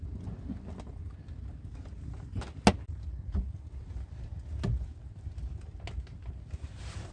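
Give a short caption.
A few sharp, scattered knocks and clicks.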